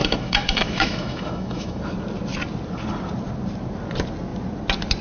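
Light metallic clicks and taps of hand tools as a VANOS solenoid is pried out of the aluminium cylinder head: a quick cluster in the first second, then a few scattered clicks near the end.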